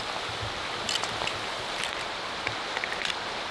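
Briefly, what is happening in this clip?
Small plastic clicks and knocks from a magnetic net holder on a wading belt as the net is pulled free and its clip is slid back down into the receiver.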